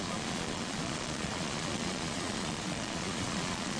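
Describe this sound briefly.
Abrams Falls, a large waterfall pouring into its plunge pool, heard close by as a loud, steady, unbroken rush of falling water.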